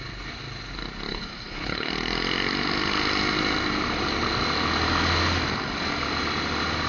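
Motorcycle engine running while riding, with road and wind noise. It gets louder and climbs in pitch about two seconds in as the bike speeds up, then holds steady.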